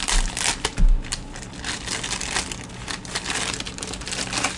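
Crinkly plastic packaging from a diamond-painting kit being handled. It makes an irregular run of rustles and crackles, busiest in the first second or so and then sparser.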